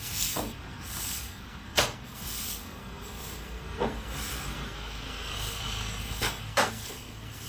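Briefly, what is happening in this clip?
A butcher's blade and hands working on a hanging goat carcass as it is skinned.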